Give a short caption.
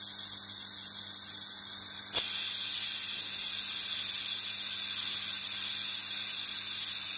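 Handheld fiber laser welder running a seam on steel plate.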